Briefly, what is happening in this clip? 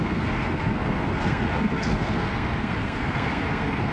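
Wind rushing steadily over the microphone of a camera on a road bicycle being raced, with tyre and bike noise underneath.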